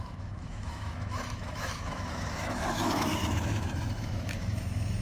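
Arrma Outcast 6S RC car running on asphalt, its drivetrain making a rough mechanical noise that grows to its loudest a little past the middle, with a couple of sharp clicks. The owner suspects a failing differential, most likely the center diff, or the planetary gears.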